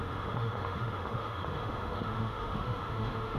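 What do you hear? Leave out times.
Steady road and engine noise inside a moving Ford's cabin, a low rumble.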